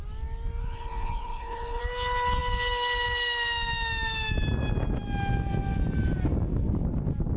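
Electric RC model plane's Scorpion 3026 1600kv brushless motor spinning an 8x6 propeller at high throttle: a high-pitched, siren-like whine that climbs a little about two seconds in, then drops in pitch and fades away after about five seconds. A low wind rumble on the microphone runs under it.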